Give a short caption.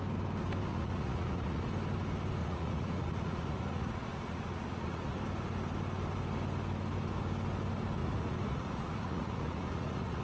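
Steady background rumble and hiss with a constant low hum.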